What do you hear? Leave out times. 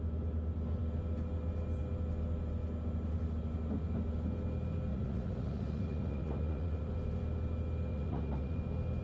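Diesel train's engines pulling away from a standstill and accelerating, heard from inside the passenger car.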